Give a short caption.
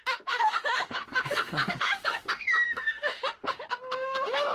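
A group of several people laughing loudly together, overlapping bouts of laughter throughout, with a few high falling squeals.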